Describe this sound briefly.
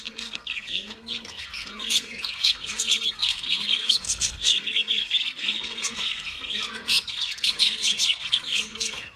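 A flock of budgerigars chirping and warbling, many calls overlapping without a pause.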